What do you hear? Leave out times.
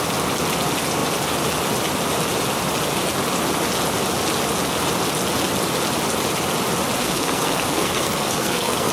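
Steady heavy rain.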